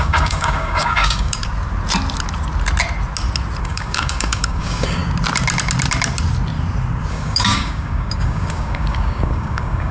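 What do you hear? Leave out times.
A steel screwdriver tapping and scraping against a 727 transmission's aluminium valve body, working the throttle valve out of its bore a little at a time: scattered small metal clicks.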